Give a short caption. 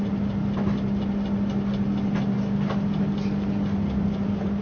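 Steady low electrical hum with a few faint clicks, and no programme sound from the CRT television although its volume is turned up: the set's audio has failed.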